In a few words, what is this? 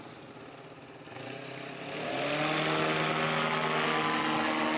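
ultralight aircraft engine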